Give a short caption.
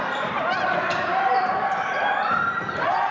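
Live basketball game sound in a large gym: a basketball bouncing on the hardwood floor amid spectators' and players' voices, all echoing in the hall.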